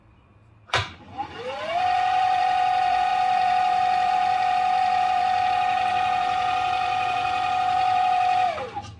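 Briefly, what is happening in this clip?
Electric drive motor of an upgraded Bonex Discovery RS underwater scooter, run on the bench out of the water, whining at a steady pitch.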